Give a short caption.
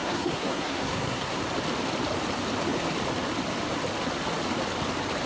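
Steady rush of a small stream running over rocks.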